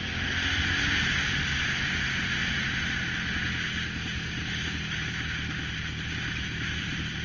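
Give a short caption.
Cruiser motorcycle engine running on the move, with wind rushing over the microphone.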